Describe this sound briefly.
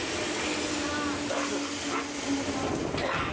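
Electric commuter train at a station platform.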